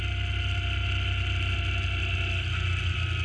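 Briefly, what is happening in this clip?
Suzuki Intruder C800's V-twin engine running on the road under a heavy wind rumble on the microphone.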